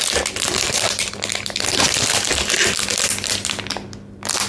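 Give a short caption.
Crinkly toy-pack wrapper being unwrapped and crumpled by hand, giving dense crackling in clusters.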